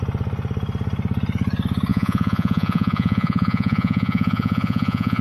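Engine of a remote-controlled crawler tractor running with a rapid, even chugging, growing a little louder about two seconds in as it works.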